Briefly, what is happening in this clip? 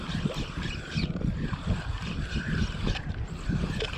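Wind buffeting the microphone in uneven gusts, over the wash and lapping of shallow seawater.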